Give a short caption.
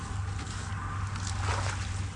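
Water sloshing and splashing at the lake edge as a hooked fish is drawn into a landing net and lifted out.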